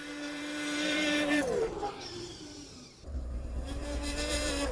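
Two-stroke Polaris snowmobile engine held at a steady pitch under throttle, then dropping in pitch as the throttle is let off about one and a half seconds in. It pulls again at a steady pitch from about three seconds in, with a low rumble underneath, and drops again near the end.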